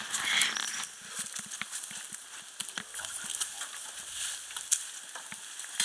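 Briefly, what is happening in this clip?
Irregular crackling and rustling from a tall bamboo culm being pulled over by a rope.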